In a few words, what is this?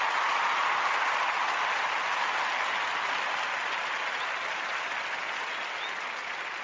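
applause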